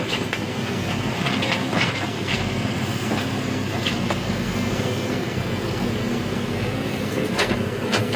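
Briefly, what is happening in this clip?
Backhoe loader's diesel engine running steadily under digging load while the bucket works into broken rock, with repeated knocks and clatters of stone against the steel bucket.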